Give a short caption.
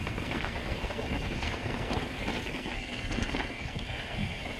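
Mountain bike ridden down a rocky, gravelly singletrack: tyres crunching over loose stones and the bike rattling, with wind buffeting the action camera's microphone.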